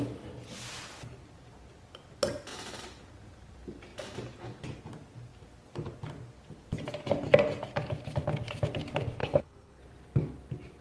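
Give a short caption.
Two-part epoxy being dispensed and mixed: a handful of short hissing squirts from pump-top resin jugs, scattered knocks.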